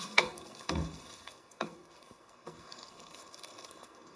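Wooden spoon stirring thick cooked daal mash in a metal pot: a few sharp knocks of the spoon against the pot in the first three seconds, over a soft sizzle of the simmering daal that fades after about two seconds.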